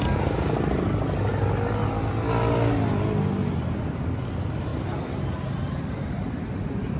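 A steady low engine hum, with something briefly louder and changing in pitch about halfway through.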